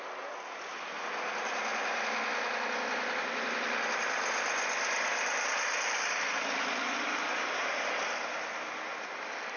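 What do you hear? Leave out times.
Diesel engines of vintage double-decker buses pulling away and driving past along a street, one after another in several passes, with a few louder swells as buses come close.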